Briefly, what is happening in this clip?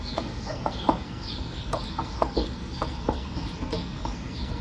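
Small metallic clicks and taps of a screwdriver working a tiny screw into an MG TD fuel cap's trigger-release latch.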